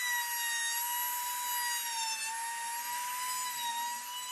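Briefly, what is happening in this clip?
Handheld router running continuously and cutting wood: a steady high motor whine whose pitch sags briefly several times as the bit takes load, with hissy cutting noise over it.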